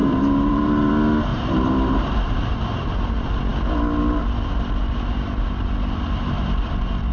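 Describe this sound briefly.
Sport motorcycle accelerating hard in a short drag run.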